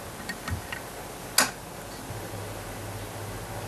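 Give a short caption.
Sharp clicks and knocks of a 1:18 scale Lamborghini Reventón model car's body shell being handled and seated onto its chassis.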